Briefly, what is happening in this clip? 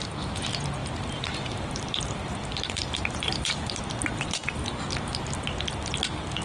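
Hot oil in a cast iron skillet heated by a solar water lens, sizzling faintly with many irregular sharp crackles and spits.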